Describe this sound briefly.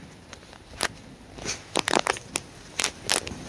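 A run of irregular sharp clicks and short crackles.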